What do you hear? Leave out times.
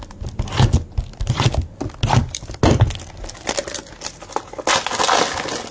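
Plastic shrink wrap crinkling and tearing in three spells, with scattered knocks of packages and supplies being handled and set down on a table.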